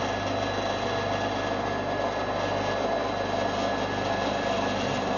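Aircraft instrument test table running: a steady hum with a thin whine as its motor turns the table slowly clockwise, exercising the gyro instruments mounted on it.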